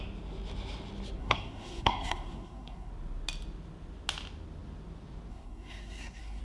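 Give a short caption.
A knife slicing through a frozen coffee semifreddo on a ceramic serving dish.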